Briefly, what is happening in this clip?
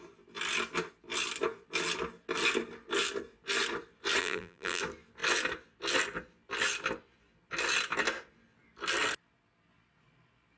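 A few scattered clicks.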